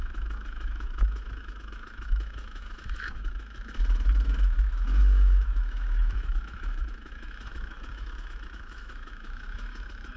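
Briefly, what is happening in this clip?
Dirt bike engine running on a trail ride, its throttle opening and closing so the sound swells and falls, with heavy wind rumble on the microphone.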